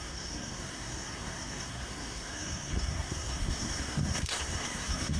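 Slingshot shot: a single sharp snap about four and a half seconds in, over steady high-pitched insect chirring, with low rustling of movement in the last few seconds.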